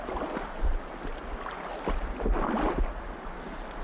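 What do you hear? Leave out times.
Shallow mountain stream running over cobbles, with irregular louder splashy moments and occasional low wind buffets on the microphone.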